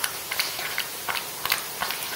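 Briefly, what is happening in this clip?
A cat chewing food from a bowl.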